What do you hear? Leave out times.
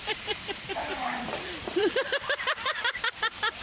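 Splash-pad water jets spraying with a steady hiss, while people laugh in three long, rapidly pulsing bursts.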